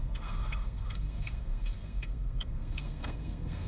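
Inside the cabin of a 2016 Cadillac ATS-V coupe, with its twin-turbo V6, pulling away at low speed: a steady low rumble of engine and road, with a few faint light ticks scattered through.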